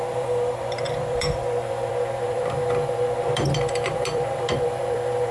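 Steel wrenches clinking on a CNC router spindle's collet nut as the bit is tightened: a sharp click about one and a half seconds in, then a quick cluster of clinks around the fourth second. A steady hum runs underneath.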